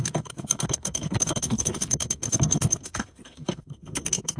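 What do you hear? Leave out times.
Socket ratchet clicking rapidly in back-and-forth strokes as a seat-mounting bolt is unscrewed.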